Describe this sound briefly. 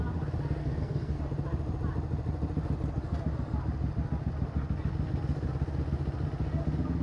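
Motorcycle engine running at low road speed, a steady low drone whose pitch rises and falls gently as the rider cruises and eases the throttle.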